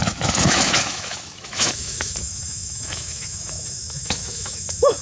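Rustling and crunching of footsteps pushing through dry leaf litter and brush, then after a cut a steady high insect buzz with a few sharp knocks of wooden branches being laid down.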